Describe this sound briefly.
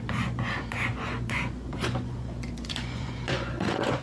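Black pen scratching across paper in short, faint strokes, drawing a zigzag line.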